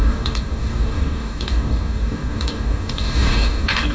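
Computer mouse buttons clicking as menu items are picked: about five single clicks spaced roughly half a second to a second apart, over a low steady hum.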